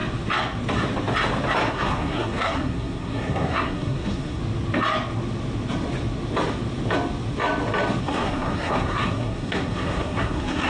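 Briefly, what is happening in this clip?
A cooking utensil clinking and scraping against a frying pan, stirring a thickening flour-and-broth mix of onions and garlic, with sizzling underneath. The taps come irregularly, in quick runs.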